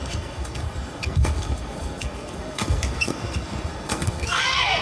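Badminton rally: sharp racket hits on the shuttlecock about a second apart, the loudest with a thump about one and a half seconds in, and court shoes squeaking on the floor, most strongly near the end.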